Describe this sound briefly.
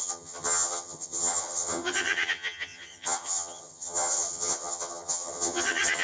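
Stiff-bristled stick broom sweeping bare dirt ground in quick, repeated scraping strokes.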